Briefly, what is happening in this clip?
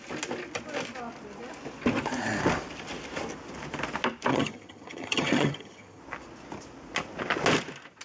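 Pathfinder Scout Tomahawk chopping into a wooden door panel.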